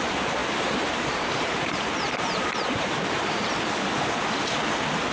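Bush ambience: a steady hiss, with a few sharp clicks about one and a half to two and a half seconds in and faint, short, falling high chirps.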